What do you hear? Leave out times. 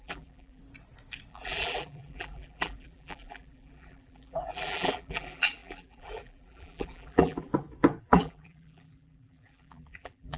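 Eating fried rice from a glass container: a metal fork clicks and scrapes against the glass between mouthfuls, and the rice is chewed.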